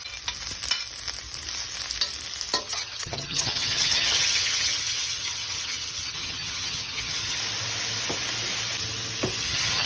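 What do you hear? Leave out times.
Whole shrimp stir-frying in a stainless steel wok: a steady sizzle, with a metal spatula scraping and clanking against the pan.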